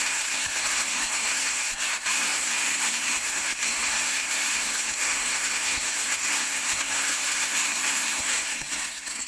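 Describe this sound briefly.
Countertop blender motor running steadily as it blends a melon smoothie of melon, ice and milk.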